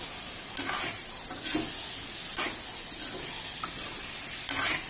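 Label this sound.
frying food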